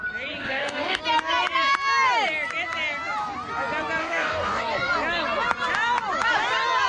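A baseball bat strikes the ball with a sharp crack and a short ringing ping. Many voices of spectators and players then shout and cheer over one another.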